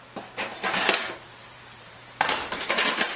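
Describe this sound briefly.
Steel wrenches clinking and clanking against each other as they are picked up from a pile and set down on a workbench. The sound comes in about five short clusters with pauses between, over a faint steady low hum.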